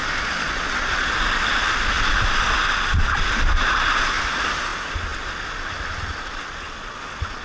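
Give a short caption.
Rushing whitewater of a creek rapid heard from a kayak, swelling as the boat runs through the rapid.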